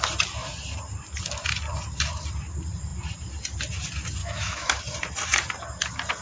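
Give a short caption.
Glossy paper catalogue pages rustling and crinkling under the hands.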